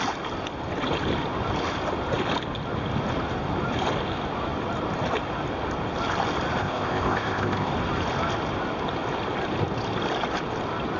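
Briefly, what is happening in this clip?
Water splashing and lapping against a kayak's hull as it is paddled through choppy water, with wind buffeting the microphone; a steady, even wash of sound.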